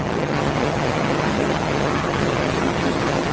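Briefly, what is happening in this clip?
Pacific Ocean surf washing steadily onto the beach, a continuous rushing noise with no single crash standing out, with some wind on the microphone.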